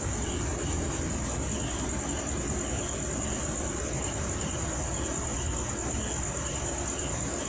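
Crickets trilling steadily at a high pitch, with a fainter, lower chirp pulsing about three times a second underneath.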